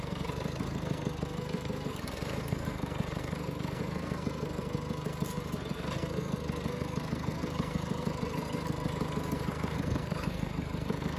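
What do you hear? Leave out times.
John Deere 555 crawler loader's diesel engine running steadily with an even clatter, just started after years of sitting unused.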